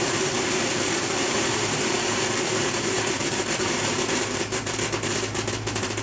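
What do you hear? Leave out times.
Optical colour sorter running on gum arabic granules: a steady machine hum under a dense hiss and rattle of granules pouring down its chutes into plastic trays.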